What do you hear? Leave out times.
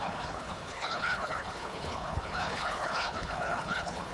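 A large flock of snow geese calling: a dense, continuous chorus of many overlapping short honks.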